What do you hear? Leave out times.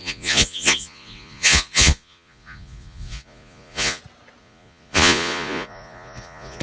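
Handling noise from a phone being moved about.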